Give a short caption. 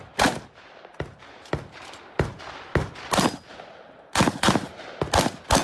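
Benelli M2 semi-automatic shotgun firing in rapid strings, often quick pairs of shots.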